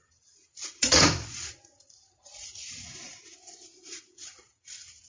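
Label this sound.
cling film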